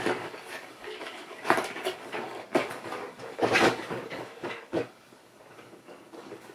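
Cardboard model-kit boxes being handled and set down: four knocks and scrapes about a second apart, then quieter for the last couple of seconds.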